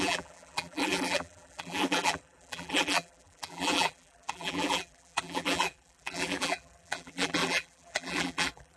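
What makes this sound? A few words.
file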